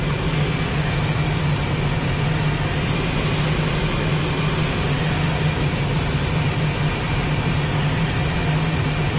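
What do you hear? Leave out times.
Steady rush of airflow around an LET L-13 Blaník glider in unpowered flight, with a constant low hum through it.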